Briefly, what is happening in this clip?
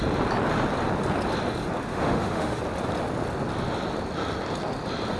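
Wind buffeting the microphone of a camera carried on a moving road bike: a steady rushing noise from riding on a windy day.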